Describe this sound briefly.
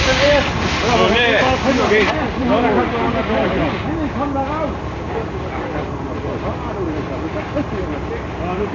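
A steady engine-like hum outdoors.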